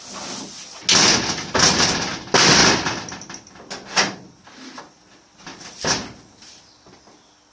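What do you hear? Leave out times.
A door banging and rattling.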